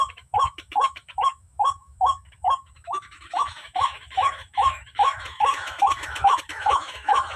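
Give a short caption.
White-breasted waterhen calling.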